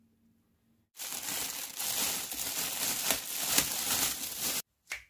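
Thin plastic bag crinkling and rustling as it is handled and wrapped over a basket, starting about half a second in and cutting off suddenly near the end.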